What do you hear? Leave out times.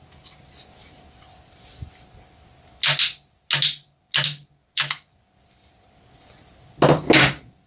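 Wooden semi-automatic rubber band gun, a plywood Glock 19 replica, being fired.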